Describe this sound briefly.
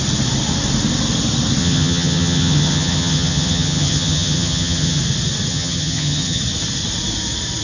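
Steady outdoor background noise: a low rumble with a constant high-pitched drone over it.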